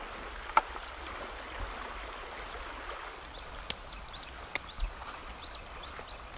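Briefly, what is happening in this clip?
Steady rush of a shallow stream flowing over rocks, with scattered sharp pops and crackles from a wood campfire.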